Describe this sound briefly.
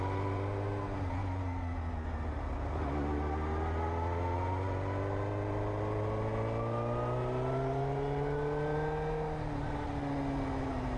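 Suzuki GSX-R1000 K2's inline-four engine under way, its revs climbing and falling several times as the throttle is opened and eased off.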